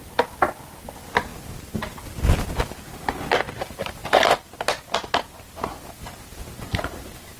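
Film backing paper rustling and crinkling, with small clicks and taps, as a roll of 120 film is worked by hand into a 1907 Panoram-Kodak camera. The sharpest crinkles and taps cluster from about three and a half to five seconds in.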